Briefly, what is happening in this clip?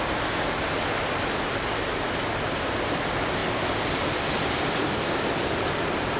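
Ocean surf washing steadily: an even, unbroken rushing with no single wave standing out.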